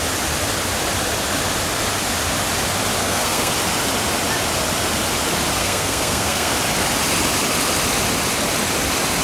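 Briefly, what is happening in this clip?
Steady rush of a natural freshwater waterfall.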